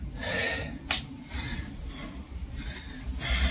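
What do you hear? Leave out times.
A man breathing hard from exertion during a set of bodyweight squats, faint.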